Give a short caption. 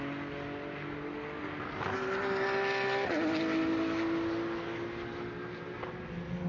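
Ligier JS P4 prototype race car's 3.7-litre naturally aspirated Ford V6 engine at high revs as the car passes by several times. The engine note rises and falls with each pass and drops suddenly at gear changes.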